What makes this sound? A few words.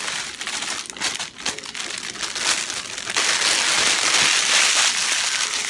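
plastic bag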